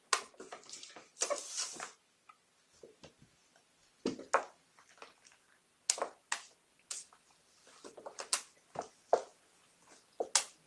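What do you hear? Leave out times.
Kittens scrambling around and on a plastic pet scale tray.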